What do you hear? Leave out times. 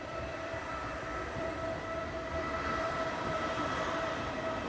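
Regional electric train moving slowly through a station, heard from on board.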